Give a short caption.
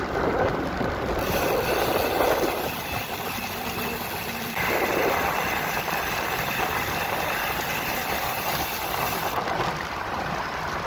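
Road traffic and wind noise on the microphone while riding a bicycle along city roads.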